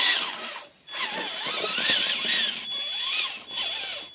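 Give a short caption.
Traxxas Summit electric RC crawler truck's motor and gearbox whining, rising and falling in pitch with the throttle as it crawls over rocks. Scattered knocks and clicks come through as it works over the stone.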